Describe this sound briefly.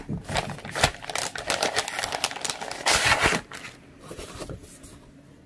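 A clear plastic bag crinkling as a paper cross-stitch chart is slid out of it.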